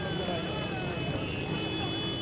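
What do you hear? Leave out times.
Many small motorcycles running together, with horns sounding in long held blasts that come and go and men's voices shouting over the engines.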